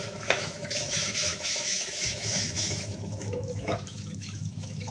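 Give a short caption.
Tap water running into a kitchen sink while plastic containers and utensils are washed by hand.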